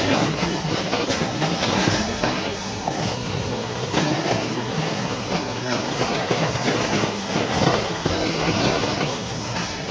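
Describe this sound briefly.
The Partizan waterfall, a 4 to 6 m cascade, pouring into its plunge pool.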